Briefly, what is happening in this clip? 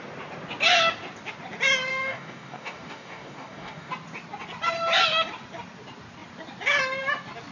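Domestic chickens clucking.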